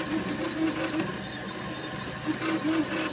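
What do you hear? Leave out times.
Flashforge Dreamer 3D printer printing: its stepper motors whine in shifting pitches as the print head moves back and forth, over a steady low hum.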